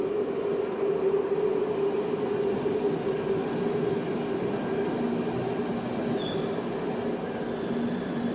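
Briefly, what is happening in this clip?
London Underground 1995-stock Northern line train running into the station and braking to a stop.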